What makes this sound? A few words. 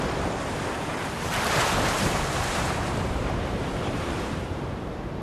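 ocean waves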